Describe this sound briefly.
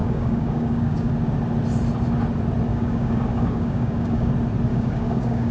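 Running noise inside the cabin of an E5 series Shinkansen.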